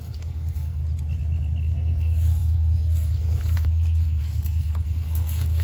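Steady low rumble, with a faint, rapid high-pitched chirping for about a second near a second in.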